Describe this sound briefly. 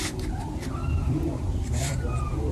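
Graphite pencil drawing lines on paper along a straight edge: several short, faint strokes with a few light clicks as the pencil and straight edge are set down and moved, over a steady low hum.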